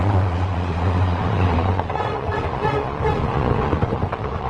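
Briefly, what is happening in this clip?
Indian Railways WDP-4 (EMD) diesel locomotive sounding its horn in a series of blasts as it approaches.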